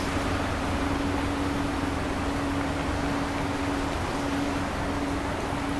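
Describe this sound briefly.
City street ambience: a steady wash of traffic noise.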